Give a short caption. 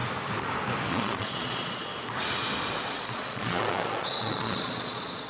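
A basketball being dribbled on a hardwood gym floor during one-on-one play.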